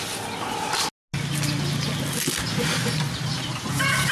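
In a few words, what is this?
rooster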